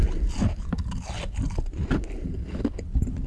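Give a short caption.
Close-miked chewing of humidifier freezer frost, a powdery ice, with many irregular crisp crunches throughout.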